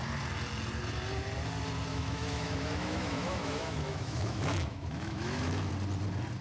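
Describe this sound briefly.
Limited Late Model dirt race car's V8 engine running hard as the car laps the track, its pitch climbing and falling away over and over as it speeds up and backs off.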